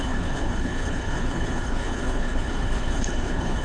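Steady rushing noise with a low hum from two air conditioners running, with one faint click about three seconds in.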